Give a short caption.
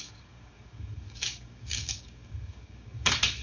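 A couple of scraping strokes of a pencil being turned in a small handheld sharpener.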